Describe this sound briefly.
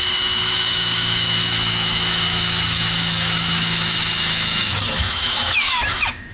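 Cordless Würth rivet tool driving a self-drilling blind rivet into aluminium angle: a steady motor whine.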